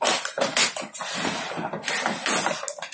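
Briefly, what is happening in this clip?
Scissors snipping at packing tape on a toy box, with crackling of the plastic and cardboard packaging.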